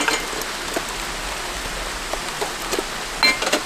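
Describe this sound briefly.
Metal camp cookware clinking and knocking as aluminium pots and a small stove are unpacked and set down on an iron mesh table.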